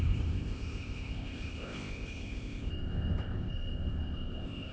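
Steady outdoor city street background: a continuous low rumble, with a thin high steady tone coming in about three seconds in.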